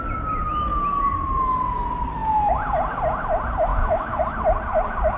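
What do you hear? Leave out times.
Emergency vehicle siren.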